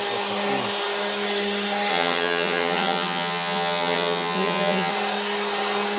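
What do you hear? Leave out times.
Milwaukee M18 cordless orbital sander running steadily and sanding a painted steel beam: an even motor hum over the hiss of the pad on the metal.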